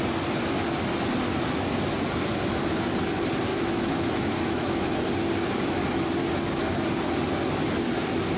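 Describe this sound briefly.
Wood-chip-fired cyclone furnace boiler plant running: a loud, steady machine roar with a constant hum.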